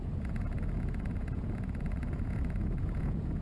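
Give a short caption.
A small boat's motor running steadily while the boat is under way.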